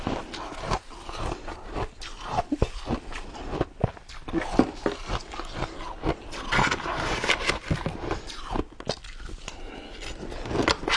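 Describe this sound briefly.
Shaved ice crunching as it is bitten and chewed, with a metal spoon scraping and scooping ice in a plastic tub.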